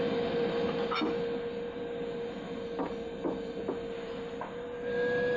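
Vacuum cleaner running with a steady hum and hiss, with a few short knocks, getting louder near the end. It is loud enough to drown out a greeting.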